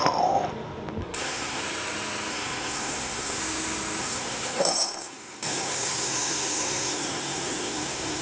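Steady background hiss, broken by two short louder sounds, one right at the start and one about four and a half seconds in.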